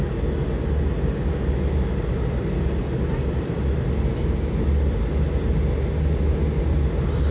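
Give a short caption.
Washington Metro Silver Line train running between stations, heard from inside the car.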